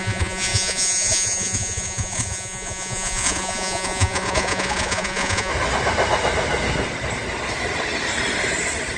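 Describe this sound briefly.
Freight train of container and tank-container wagons rolling past: a steady rumble of steel wheels on the rails, with thin high-pitched wheel squeal coming and going.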